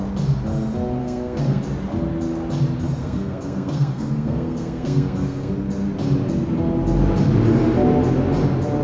Minsk, Prospekt Nezavisimosti - No Wave Busker
Busker in an underpass, playing songs from Soviet films on his bass accompanied by a drum machine.